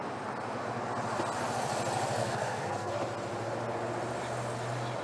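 Motorcade cars driving past in a line, a steady hum of engines and tyre noise that swells about one and a half seconds in and eases off toward the end.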